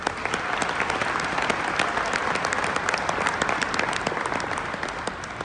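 Audience applauding, starting suddenly as a dense patter of many hands clapping.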